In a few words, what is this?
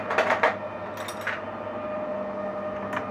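lathe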